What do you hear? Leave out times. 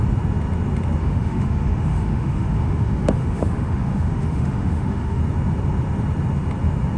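Cabin noise of a Boeing 737-800 taxiing: a steady low rumble from its CFM56-7B engines and airframe, with a few short clicks.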